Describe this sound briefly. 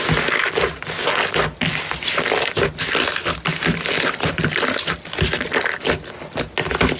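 Slime pressed and squished by hand, giving dense crackling and crinkling sounds.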